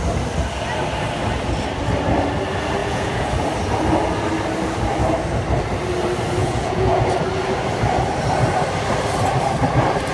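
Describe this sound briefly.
Electric commuter trains running through the station: a steady rumble of wheels on rail with some clatter over rail joints and a faint motor whine.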